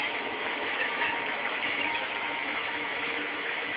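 Steady city street background noise, a continuous hum of traffic with no single sound standing out.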